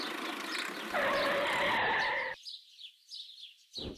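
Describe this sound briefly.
A tiny straw broom sweeps dry leaves across sand in a quick, even run of scratchy strokes, while birds chirp.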